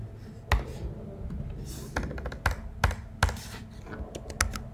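Computer keyboard being typed on: about a dozen short, irregular key clicks.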